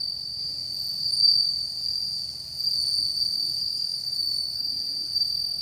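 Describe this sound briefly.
Bell cricket (suzumushi) singing by rubbing its wings together.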